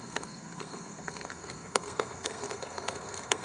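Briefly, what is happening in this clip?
Light, scattered clicks and ticks of a nut driver turning hex-head screws into the plastic air cleaner base of a Briggs & Stratton mower engine, snugged only until they seat.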